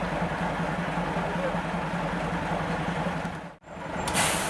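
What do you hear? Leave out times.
Small diesel shunting locomotives running with a steady engine drone.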